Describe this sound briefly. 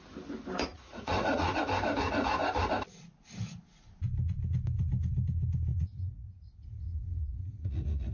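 A metal hand file rasping across the wooden grip of a canoe paddle in quick, even strokes, among other stretches of rubbing and scraping on the wood.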